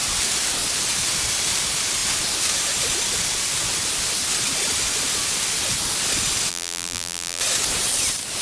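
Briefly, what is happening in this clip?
Angle grinder grinding the steel axe head.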